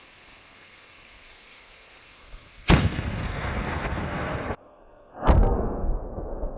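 Homemade black powder salute cannon, loaded with about 1500 grains of Pyrodex RS, firing: a sharp blast about three seconds in with a long rolling echo that is cut off short, then a second blast about two seconds later whose echo rolls on.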